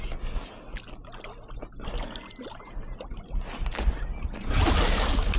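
Shallow water splashing and trickling, with scattered small clicks and knocks; the splashing grows louder and denser about four and a half seconds in.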